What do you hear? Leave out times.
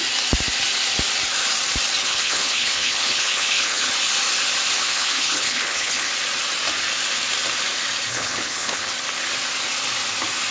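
Onions, green chillies and tomato pieces frying in oil in a metal kadai while a spatula stirs them.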